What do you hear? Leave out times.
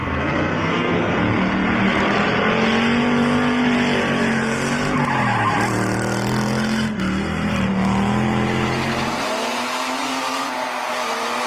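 Drift cars' engines revving up and down hard while their tyres skid and squeal, from several separate recordings spliced one after another.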